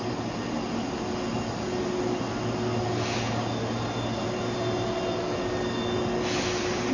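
Hankyu 6000 series electric train pulling slowly into the station and coming to a stop, with a steady low hum of motors and wheels. Two short hisses of air come about three and a half seconds in and again about six and a half seconds in.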